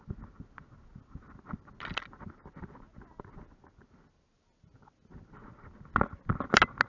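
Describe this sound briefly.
Camera mounted on a running dog's back, jostling and knocking in its mount: a rapid, uneven stream of thumps and rubbing with sharp clicks.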